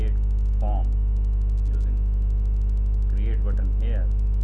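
Steady electrical mains hum on the recording, a low buzz with a stack of overtones, with a few faint murmured words about a second in and again near the end.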